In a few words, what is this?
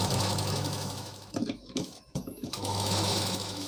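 sewing machine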